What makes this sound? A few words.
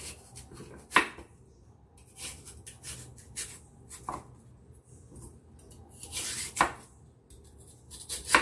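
knife chopping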